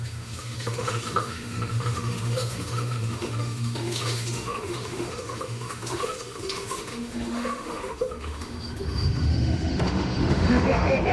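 A tap runs into a ceramic bathroom sink, the water splashing as hands are washed under it, over a low steady hum. Near the end a louder sound with wavering pitch comes in.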